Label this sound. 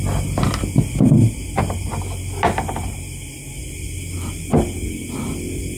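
handling noise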